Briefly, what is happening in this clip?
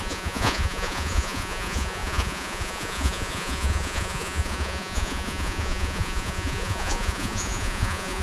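Light rustling of tent fabric and a few small clicks as a dome tent's poles and clips are handled, over a low, uneven rumble of wind on the microphone.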